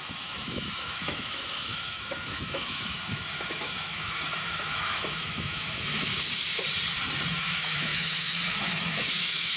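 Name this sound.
steam locomotive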